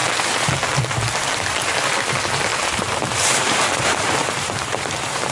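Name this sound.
rain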